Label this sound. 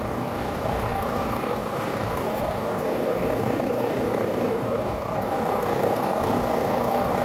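truck engine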